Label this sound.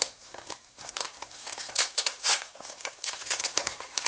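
paper envelope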